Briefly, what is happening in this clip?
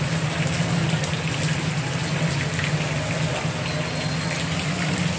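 Rain falling on a wet street: an even hiss of fine drop patter, over a steady low hum.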